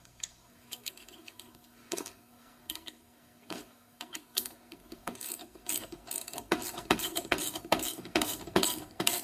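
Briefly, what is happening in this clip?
Steel bolts, washers and lock nuts clinking and knocking against the aerator's steel plates and shaft as they are fitted by hand, in scattered clicks.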